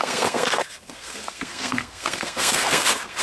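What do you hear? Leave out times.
Nylon gear rustling and crinkling as a bag is stuffed into a backpack.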